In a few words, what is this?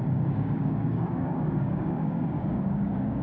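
race car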